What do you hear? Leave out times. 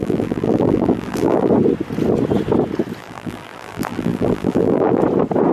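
Wind buffeting an outdoor camera microphone.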